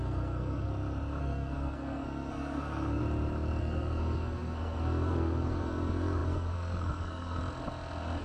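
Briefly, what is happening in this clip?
Motorbike engine running while being ridden over a rough dirt track.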